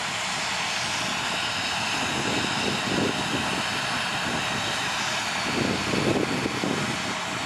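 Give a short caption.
Jet engines of the Indonesian presidential Boeing 737 running as it rolls along the runway past the camera: a steady rushing noise with a high whine.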